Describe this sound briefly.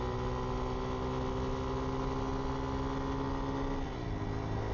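Fuel-injected Hawk DLX 250 dual-sport motorcycle engine, a single-cylinder, accelerating hard from a standstill and shifting up through the gears, its pitch rising and dropping back at each of several shifts.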